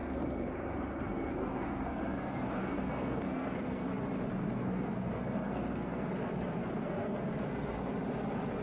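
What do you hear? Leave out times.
Several Mi-24 attack helicopters flying past, their rotors and turbine engines giving a loud, steady drone.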